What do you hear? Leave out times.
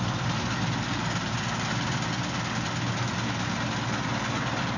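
Claas Lexion combine harvester running under load while cutting and threshing wheat: a steady, dense machine noise.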